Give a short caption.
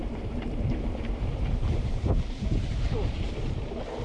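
Mountain bike ridden along a wet gravel track: tyre noise and wind rumbling on the camera's microphone, with small clicks and rattles from the bike.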